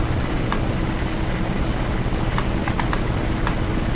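Scattered light clicks of a computer mouse and keyboard, a few spread out and a quick cluster about two and a half to three seconds in, over a steady low electrical hum.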